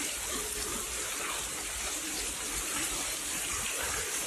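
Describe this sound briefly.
Artificial rain from the Rain Room installation falling continuously as a steady downpour hiss.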